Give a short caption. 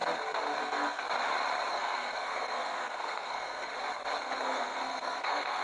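Static hiss from an FM portable radio's speaker, tuned to a weak, fading Sporadic-E signal in the OIRT band. Faint snatches of a station's voice break through the noise now and then.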